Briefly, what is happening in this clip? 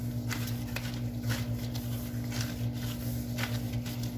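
Gloved hands kneading yeast dough on a countertop: irregular soft slaps and clicks of dough and gloves against the counter, many times over. A steady low hum runs underneath and is the loudest sound throughout.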